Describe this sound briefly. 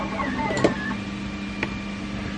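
A steady motor hum with a higher whine that sweeps up and down in quick repeated arcs, broken by a few sharp clicks.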